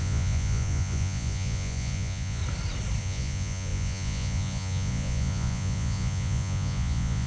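Rural outdoor ambience: a low, fluctuating rumble of wind on the microphone under a steady high-pitched chirring of insects.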